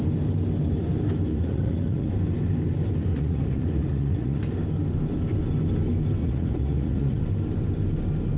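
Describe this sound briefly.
John Deere 624J wheel loader's diesel engine running steadily at working speed while plowing snow, heard inside the cab. A faint high whine comes and goes over the engine.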